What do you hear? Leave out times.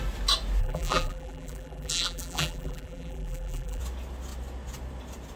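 Light kitchen handling sounds: scattered clicks and taps of utensils and dishes.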